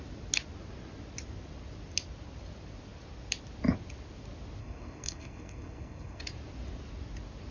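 About seven faint, irregularly spaced clicks of steel tweezers against a brass lock cylinder as springs and pins are picked out of its chambers.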